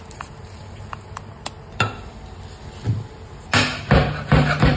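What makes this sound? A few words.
knife chopping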